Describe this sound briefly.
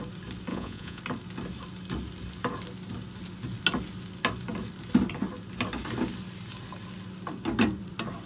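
Sliced ginger sizzling in hot oil in a nonstick frying pan while a wooden spatula stirs it, its edge knocking and scraping against the pan in frequent sharp clicks.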